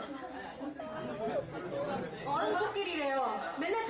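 Several people talking over one another, a mix of voices chattering in a large room.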